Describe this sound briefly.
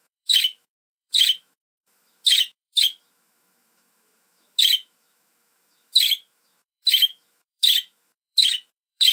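Budgerigar calling.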